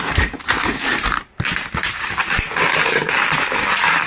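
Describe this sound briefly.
Long latex modelling balloons rubbing and crackling against each other and the hands as they are twisted and pressed together.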